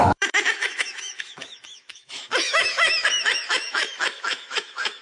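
A brief loud falling tone, then a person laughing in a long run of short, rapid bursts, about three or four a second, fading toward the end.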